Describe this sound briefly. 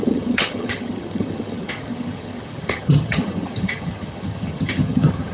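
Scissor-type pet nail clippers snipping a kitten's claws.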